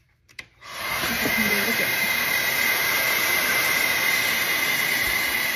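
A Webeauty 5-in-1 high-speed hair dryer styler, fitted with its air-wrap curling barrel, switches on about a second in after a short click. It then runs steadily and loudly: a rush of air with a constant high whine.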